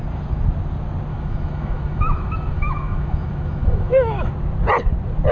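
Two dogs at play giving a few short whines and yips, the loudest two about five seconds in.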